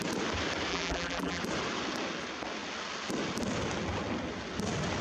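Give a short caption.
Aerial fireworks shells launching and bursting in a dense, continuous barrage of booms and crackle.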